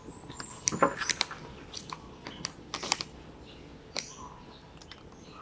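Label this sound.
snack packet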